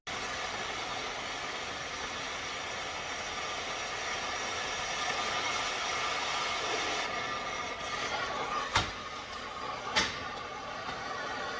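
Oxy-fuel cutting torch on a pattern-tracing machine hissing steadily as it burns through Hardox wear plate, with three sharp pops in the last few seconds.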